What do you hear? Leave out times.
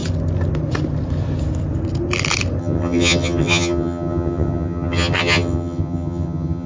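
Flintknapping on a rhyolite biface: intermittent scraping and clicking of stone on stone as the edge is abraded with a hammerstone.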